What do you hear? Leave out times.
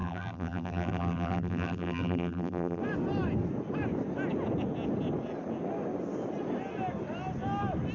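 Several voices shouting calls across a rugby pitch during open play, with a steady rush of wind on the microphone underneath.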